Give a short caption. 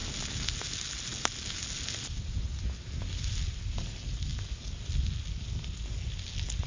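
Whole beef tongue sizzling on a hot steel plate over a wood fire.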